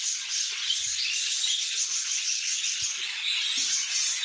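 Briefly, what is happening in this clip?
Budgerigars chattering and chirping all at once, a dense, unbroken din of many small calls.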